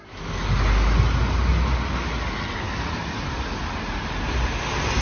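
Road traffic passing on a wet road: a steady hiss of tyres on wet tarmac over a low rumble, starting about half a second in.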